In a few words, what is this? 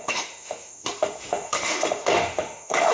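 spatula and pan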